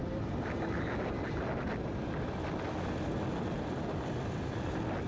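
Wind buffeting the phone's microphone on a moving motorcycle, with the engine running steadily underneath.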